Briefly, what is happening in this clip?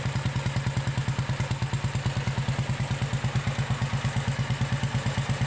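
BMW R35's 349 cc single-cylinder four-stroke engine idling steadily, an even run of exhaust pulses.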